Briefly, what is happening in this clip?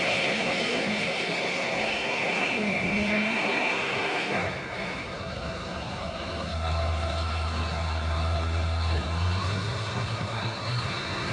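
Oster countertop blender motor running, its blades grinding hard tortilla chips (Takis) into fine crumbs.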